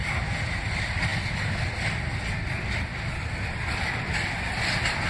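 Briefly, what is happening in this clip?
Double-stack intermodal freight train rolling past: steady rumble and clatter of steel wheels on the rails.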